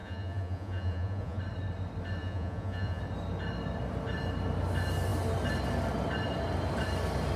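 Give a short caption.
SunRail commuter train's diesel locomotive approaching and pulling into the station, its engine drone growing steadily louder.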